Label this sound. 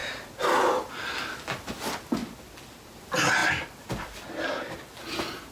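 breathing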